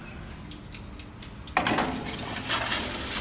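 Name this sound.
baking tray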